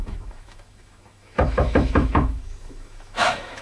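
Knocking on a door: a quick run of about five knocks about one and a half seconds in.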